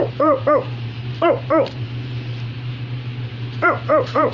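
Short, high yapping barks in quick runs: three, then two, then a run of five near the end, each one rising and falling in pitch. A steady low hum runs underneath.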